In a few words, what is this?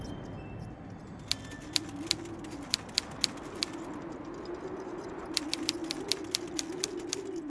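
typewriter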